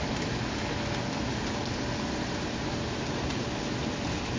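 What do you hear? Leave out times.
Steady monsoon downpour: an even hiss of heavy rain, with a few sharp drop hits here and there.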